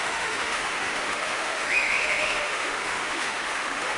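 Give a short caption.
Large concert-hall audience applauding steadily after a symphony, with a few shouted cheers rising above the clapping.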